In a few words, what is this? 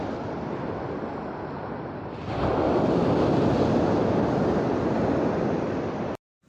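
surf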